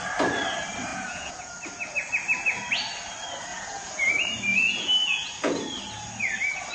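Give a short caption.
Songbirds chirping and trilling in short, repeated phrases, with a rooster crowing now and then.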